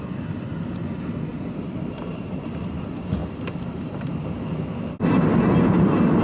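Steady road and engine rumble heard from inside a moving taxi on a highway; about four and a half seconds in it jumps suddenly louder.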